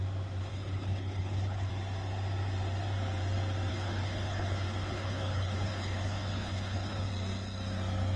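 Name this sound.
truck engine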